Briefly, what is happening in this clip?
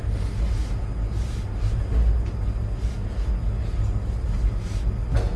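Scattered light knocks and taps as a woodblock and tools are moved about and set down on a workbench, over a low steady hum.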